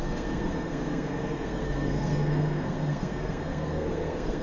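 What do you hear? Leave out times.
Interior noise of an Isuzu Novociti Life city bus driving: engine and drivetrain running.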